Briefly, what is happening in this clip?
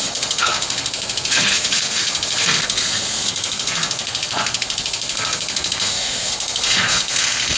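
Water spraying from a garden hose sprinkler in a steady hiss, louder in spells as a dog bites and splashes at the jet.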